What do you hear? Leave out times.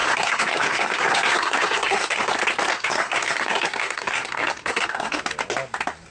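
Crowd of guests clapping.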